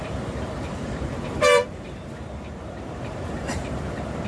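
Steady low engine and road rumble inside the cab of a Volvo B7R diesel coach at highway speed, with one short horn blast about one and a half seconds in.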